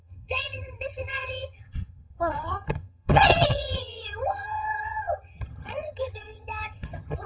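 A boy's voice singing and shouting without clear words, in short phrases that slide up and down in pitch, with a loud call about three seconds in and a held note about four and a half seconds in.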